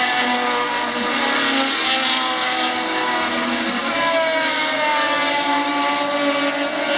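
Several Top Race touring-car engines running on the circuit at once, out of sight. Their pitches slide slowly up and down as the cars speed up and slow down.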